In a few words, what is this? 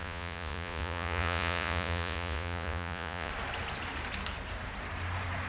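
bird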